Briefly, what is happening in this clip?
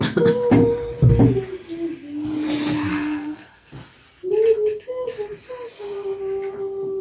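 A person humming a slow, wordless tune of long held notes that step up and down between a few pitches.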